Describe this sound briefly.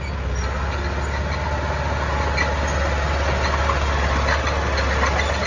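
Diesel engine of a heavy earthmoving machine running steadily, its low note dipping and swelling several times, with clattering from the machine's work.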